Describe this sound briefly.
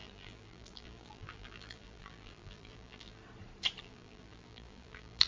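A person chewing a mouthful of pot pie crust close to the microphone, with many small mouth clicks and crackles.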